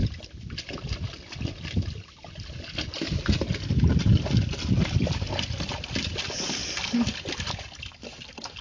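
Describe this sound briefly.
A puppy splashing and sloshing about in shallow water in a plastic crate.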